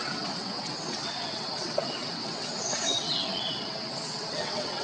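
Steady high-pitched insect buzz, with a few brief chirps about three seconds in.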